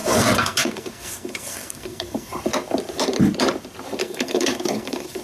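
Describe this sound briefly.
Hard plastic housing of a battery chainsaw being handled and turned on a wooden workbench: irregular knocks, clicks and rubbing as screws are turned in by hand.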